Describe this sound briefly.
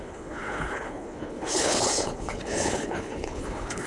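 A person slurping and eating instant noodles from a cup with chopsticks: a few short breathy bursts.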